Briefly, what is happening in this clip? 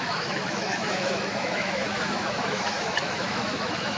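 Steady outdoor background noise with indistinct, distant voices running under it and a few faint ticks; no clear animal call stands out.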